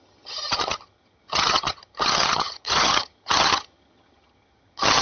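Ryobi One+ 18V cordless impact driver driving a deck screw into a scrap 2x4. It runs in about seven short bursts, most about half a second to a second apart, with a longer pause before the last two.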